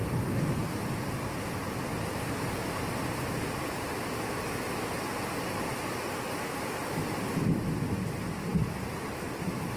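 Steady rain in a thunderstorm under a low, continuous rumble of thunder, with a few short low thumps in the last few seconds.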